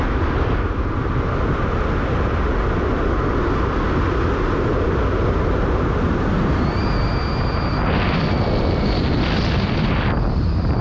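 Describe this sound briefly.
Steady road and engine noise of a car driving.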